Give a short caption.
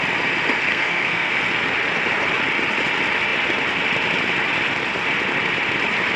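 Gas-powered racing go-kart running flat out, its engine heard from the onboard camera together with steady rushing wind and road noise.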